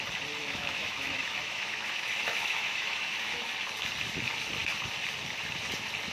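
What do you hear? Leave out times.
Food frying in hot oil in a frying pan: a steady sizzle with scattered crackles, and occasional clicks of metal tongs against the pan as the pieces are turned.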